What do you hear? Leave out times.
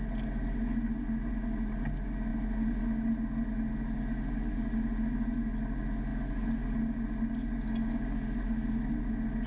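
Sea-Doo GTR 215 jet ski's supercharged three-cylinder four-stroke engine idling steadily as the craft creeps along at low speed.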